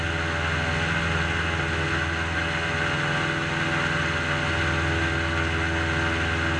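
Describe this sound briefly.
Airboat engine and propeller running steadily while the boat cruises, a constant drone that holds the same pitch and level throughout.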